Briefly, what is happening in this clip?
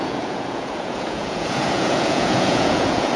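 Small waves breaking and washing up a sandy beach.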